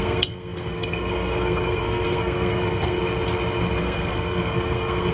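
Monarch engine lathe taking a dry turning cut on a steel shaft sleeve: a steady machine hum with a higher cutting whine over a low rumble, and scattered sharp ticks of chips coming off. The sound drops away sharply just under half a second in and builds back up.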